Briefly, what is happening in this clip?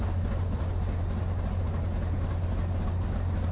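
Belt-driven threshing machine running at speed while bundles of oats are fed into it: a steady low drone with a fast, even mechanical clatter.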